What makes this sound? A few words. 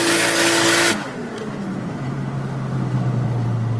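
car engine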